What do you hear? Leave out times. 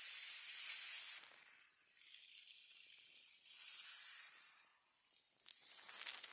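Small waves washing up a pebble beach, the foam and backwash hissing over the stones as a thin, high hiss with no low rumble.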